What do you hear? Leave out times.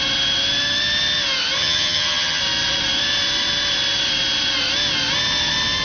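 High-pitched whine of an FPV cinewhoop's brushless motors and ducted propellers (GEPRC CineLog 35) in flight. The pitch holds steady.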